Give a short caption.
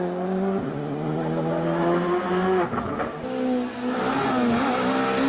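Several rally cars driven hard in turn, one after another: their engines rev up and fall back through repeated gear changes.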